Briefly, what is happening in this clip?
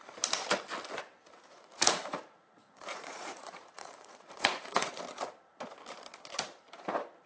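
Clear plastic blister tray of an action-figure package crinkling and crackling as it is handled and opened, in a run of irregular crackles.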